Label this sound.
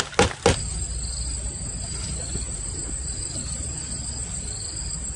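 chopping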